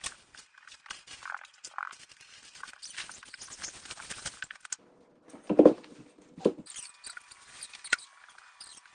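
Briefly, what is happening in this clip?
Plastic wrapping crinkling and crackling as a vacuum-packed roll-up mattress is unrolled and pulled out of its wrap.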